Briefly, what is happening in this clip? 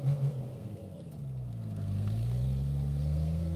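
Jeep Cherokee XJ's engine revving hard as it drives through deep mud ruts, the revs rising and falling several times.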